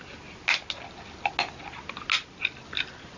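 Plastic screw cap of a Prime Lemon Lime drink bottle being twisted open: the seal cracks in four sharp clicks spread over about three seconds, with a few fainter ticks between them.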